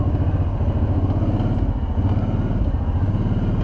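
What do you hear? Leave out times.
Kawasaki Brute Force ATV's V-twin engine running steadily on a long downhill dirt trail.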